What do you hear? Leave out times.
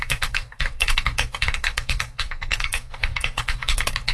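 Continuous typing on a Zoom65 V2 65% mechanical keyboard fitted with KFA N2O linear switches and MT3 Cyber keycaps: a dense, steady stream of keystroke clacks, broken by a few brief pauses.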